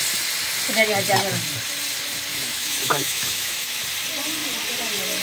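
Chicken pieces frying in oil in a kadai: a steady sizzle with a couple of sharp pops.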